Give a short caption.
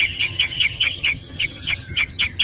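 Birds calling and chirping over a steady high-pitched insect drone.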